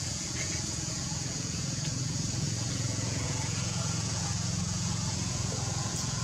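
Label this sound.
vehicle engine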